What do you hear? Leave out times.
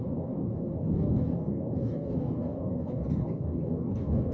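Interior running noise of a Hyundai Rotem 142N low-floor tram in motion: a steady rumble of wheels on rail with a low hum from the traction equipment and many short clicks and rattles.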